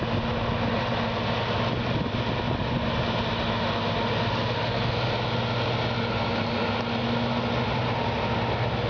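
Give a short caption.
New Holland combine harvester running steadily while harvesting, its engine and threshing gear giving a constant heavy hum.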